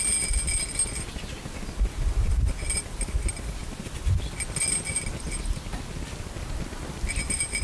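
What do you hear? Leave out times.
Light metallic tinkling in four short bursts.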